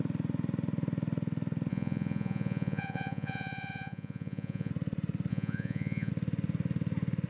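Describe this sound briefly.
Small engine of a ride-on miniature diesel-outline locomotive running steadily as it hauls a loaded passenger carriage.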